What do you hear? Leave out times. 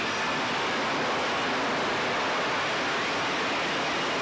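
F-35B Lightning II hovering for a vertical landing: its jet engine and lift fan give a loud, steady roar, with a faint high whine on top.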